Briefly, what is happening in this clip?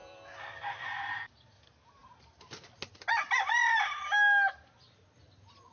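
Rooster crowing.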